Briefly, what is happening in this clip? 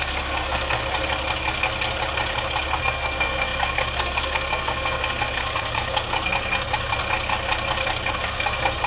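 1968 GMC pickup's 305 V6 running through its stock exhaust, heard at the tailpipe with steady, rapid exhaust pulses.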